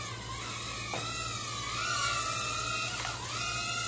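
JJRC H20 nano hexacopter's six small coreless motors whining as it hovers and spins in yaw. The pitch wavers and dips briefly twice as the throttle changes.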